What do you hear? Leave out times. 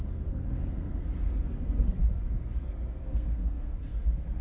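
Steady low rumble of a car driving along a snow-covered road: engine and tyre noise from the moving vehicle.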